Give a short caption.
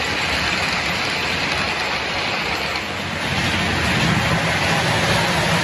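OO gauge model trains rolling past on the layout's track.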